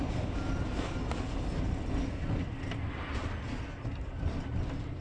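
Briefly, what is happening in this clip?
Tram running along its track, heard from inside the car: a steady low rumble with scattered irregular clicks and knocks from the wheels on the rails.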